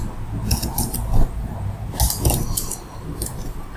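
Computer keyboard keys being typed: a run of short, irregular clicks, one louder than the rest about one and a half seconds in.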